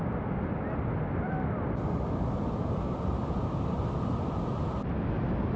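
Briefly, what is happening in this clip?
Loud, steady rushing of river whitewater rapids, with wind buffeting the camera microphone.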